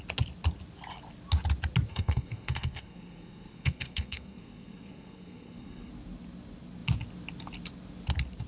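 Computer keyboard typing in quick runs of keystrokes, with a pause of about two seconds around the middle.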